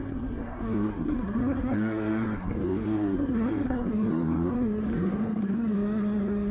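KTM 300 XC TPI dirt bike's single-cylinder two-stroke engine revving up and down repeatedly under throttle as the bike pushes through deep powder snow, surging about half a second in and holding a steadier note in the second half.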